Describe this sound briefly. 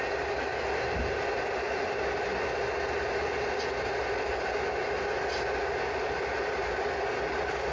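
Model coal train's hopper cars rolling steadily along the track, a continuous rumble with a constant hum, over background voices.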